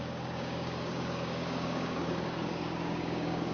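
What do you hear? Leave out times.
Ride-on lawn tractor engine running steadily while towing a lawn sweeper.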